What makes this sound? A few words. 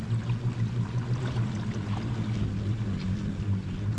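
outboard motor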